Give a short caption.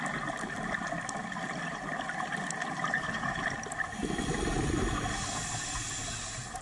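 Scuba diver breathing through a regulator, heard underwater.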